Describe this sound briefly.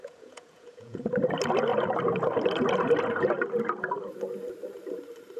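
Scuba diver's exhaled bubbles from a regulator, heard through the camera's underwater housing.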